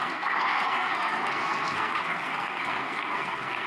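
Audience applauding, a steady sound of many hands clapping that starts suddenly.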